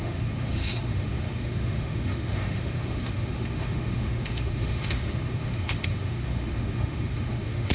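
A steady low hum, then near the end a single sharp pop as the micro spot dent repair gun's tip welds onto the steel panel. A pop like this is typical of a little E-coat or paint still left on the steel.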